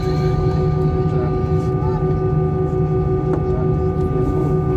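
Cabin noise of an Airbus A320-family airliner taxiing: its jet engines at low taxi power give a steady low rumble with a steady multi-tone whine and hum. A single sharp click about three and a half seconds in.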